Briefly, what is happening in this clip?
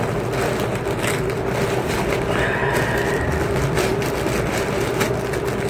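A box being carefully worked open by hand: faint, irregular small clicks and scrapes of the packaging, over a faint steady hum.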